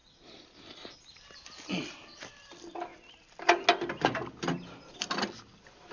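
Hand tools and metal hardware clinking as the bulldozer's battery is fitted and tightened down: a run of irregular sharp clicks and knocks, most of them in the second half.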